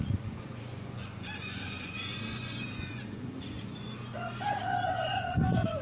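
A rooster crowing once, a long call of about a second and a half that steps up in pitch and holds before dropping, starting a little past the middle. A fainter, higher drawn-out call comes earlier, about two seconds in, and a couple of low thumps sound as the crow ends.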